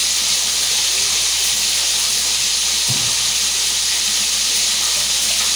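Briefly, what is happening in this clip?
Steady hiss of food cooking on a kitchen stove, with a couple of faint knocks.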